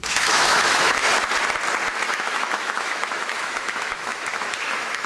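Audience applauding, breaking out suddenly just after the start, loudest for about the first second and then holding steady.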